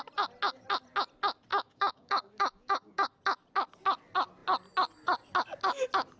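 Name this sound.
laughter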